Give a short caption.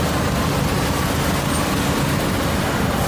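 Steady street traffic noise from cars driving past close by.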